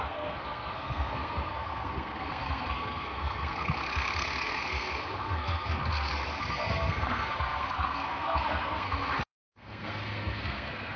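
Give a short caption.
Outdoor ambience with wind buffeting the phone microphone in gusts, under faint voices and street noise.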